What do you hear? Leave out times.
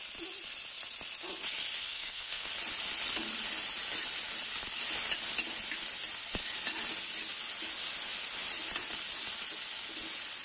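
Thin slices of beef sizzling loudly as they fry in a hot pan, with a spatula scraping and tapping against the pan as they are stirred.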